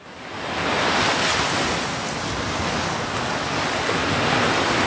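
A steady rushing noise fades in from silence over about the first second, then holds evenly.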